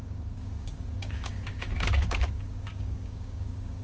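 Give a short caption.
Typing on a computer keyboard: scattered keystrokes.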